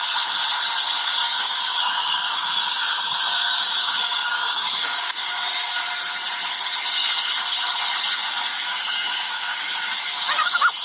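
CNC router spindle running and its carving bit cutting into a wooden door panel: a steady high whine over a continuous cutting hiss, with a few brief squeals near the end.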